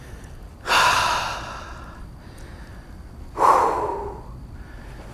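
A man breathing out hard twice, about half a second in and again near the middle.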